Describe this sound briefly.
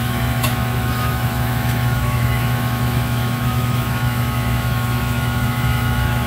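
Cordless electric pet clipper running with a steady buzz while trimming the fur on a small dog's paws and face.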